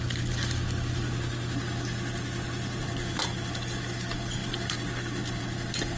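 Three sharp metallic clicks, a second or so apart, as a motorcycle's locking fuel-tank cap is pushed shut and locked with the key, over a steady low hum.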